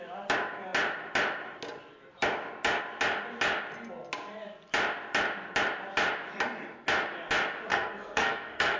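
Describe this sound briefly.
Hand hammer forging red-hot steel held in tongs on a small post anvil.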